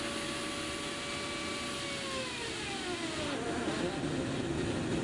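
RAD pneumatic torque wrench running on a flange nut: its air motor whines over a loud hiss of exhaust air. A little over one and a half seconds in, the whine slides down in pitch over about a second and a half as the motor slows, typical of the bolt taking up torque, leaving the hiss and rumble of the tool.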